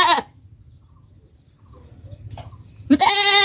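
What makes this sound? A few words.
goat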